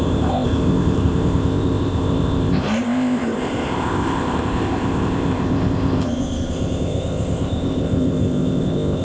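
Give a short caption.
Supercharged Sea-Doo RXP jet ski running at full throttle, its engine pitch climbing sharply several times as it revs up, with a high supercharger whine riding above the engine note and spray hiss beneath.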